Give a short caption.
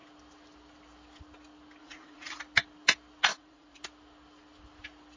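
Kitchen utensils clinking and tapping as avocado is scooped, diced and dropped into a bowl.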